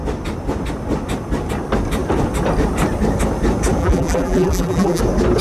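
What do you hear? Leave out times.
Small narrow-gauge steam locomotive working past, its exhaust beating in a steady rhythm over the hiss of steam from the cylinders.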